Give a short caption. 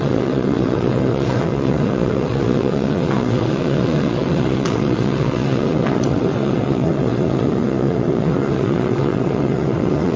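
Propane gas forge burning, a loud steady drone that does not change, with a few faint metallic ticks over it.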